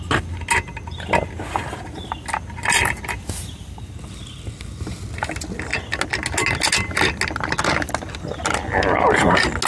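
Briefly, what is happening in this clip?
Heavy-duty steel chain links clinking and a steel padlock rattling against them as the chain is pulled tight and the padlock is fitted through the links. It comes in scattered bursts of metallic clanks.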